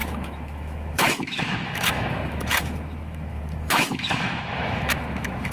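Adler A-110 12-gauge lever-action shotgun firing buckshot twice, about a second in and again about three and a half seconds in. Shorter, quieter clacks fall between and after the shots as the lever is worked to chamber the next shell.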